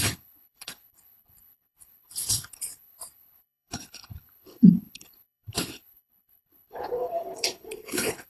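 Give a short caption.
Metal spoon and fork clinking and scraping against a plate and bowl in scattered, irregular taps while eating, with soft chewing in between.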